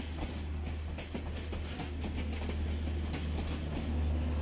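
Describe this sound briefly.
Bangladesh Railway intercity passenger coaches rolling past close by, wheels clattering over the rail joints.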